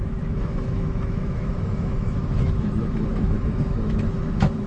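Steady low rumble and hum of an airliner's cabin ventilation at the boarding door, with a single sharp knock near the end.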